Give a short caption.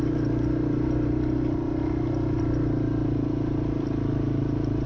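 2003 Yamaha XT225's air-cooled single-cylinder four-stroke engine running steadily as the motorcycle is ridden.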